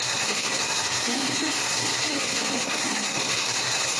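Multi-needle embroidery machine running at speed, its needle mechanism stitching with a fast, steady mechanical rhythm.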